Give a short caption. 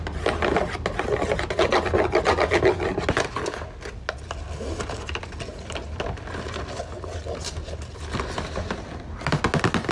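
Long fingernails tapping and scratching on the cardboard of an advent calendar box, with paper tearing and crumpling as a door is opened and a small stone is unwrapped. Many quick taps and rustles come in clusters.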